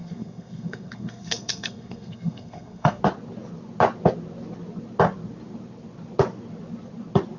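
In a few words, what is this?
clicks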